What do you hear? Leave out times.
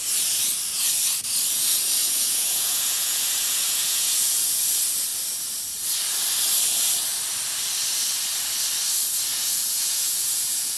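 Siphon-feed airbrush hissing steadily as it sprays paint onto a T-shirt.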